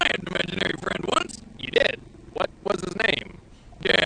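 Voices speaking from a film soundtrack, with a low steady hum under the voices for the first second or two.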